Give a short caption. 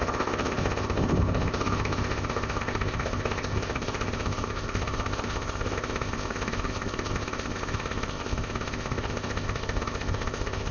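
Farmtrac 60 tractor's diesel engine running steadily as the tractor drives along.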